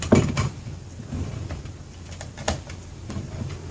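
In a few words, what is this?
plastic parts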